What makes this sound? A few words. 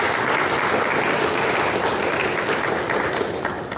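audience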